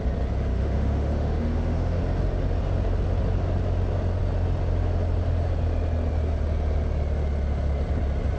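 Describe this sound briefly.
BMW R1200GS Adventure's boxer twin engine running under way, a steady low drone whose pitch rises and falls a few times as the speed changes.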